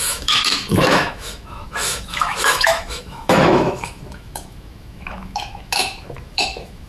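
A person drinking from a glass mug: short clinks and liquid sounds, a sudden loud sound about three and a half seconds in, then small gulps and swallows as the drink goes down.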